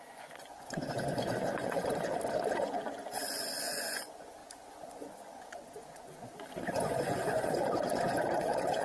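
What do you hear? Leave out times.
A scuba diver breathing through a regulator underwater.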